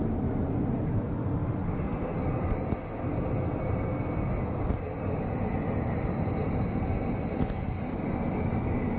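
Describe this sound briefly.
Steady airliner cabin noise of a Boeing 777-300ER in cruise: an even rushing drone of airflow and engines.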